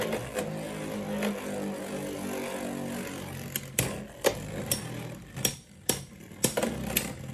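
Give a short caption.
Two Beyblade X spinning tops (Phoenix Rudder 9-70G and Unicorn Sting 5-60B) whirring and grinding around a plastic stadium.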